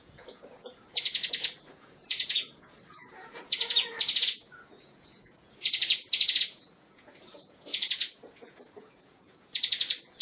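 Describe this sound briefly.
Ciblek gunung, a mountain prinia, singing: short, rapid, high trilled phrases repeated with pauses between them.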